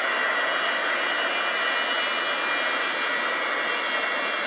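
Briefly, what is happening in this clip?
Antonov An-225 Mriya's six Progress D-18T turbofans running at taxi power: a steady jet whine over a hiss, with no change in level.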